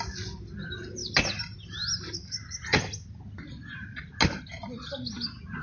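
A pickaxe struck into the ground three times, steady blows about a second and a half apart, while digging soil by hand. Birds chirp between the strikes.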